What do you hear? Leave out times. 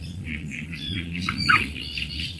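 Small songbirds chirping and singing continuously, faint, over a low steady rumble.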